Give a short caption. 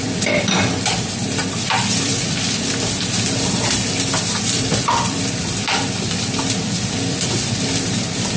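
Garlic, onion and ginger sizzling in a frying pan over a gas burner.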